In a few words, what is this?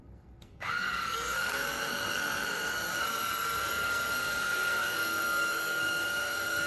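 vacuum cleaner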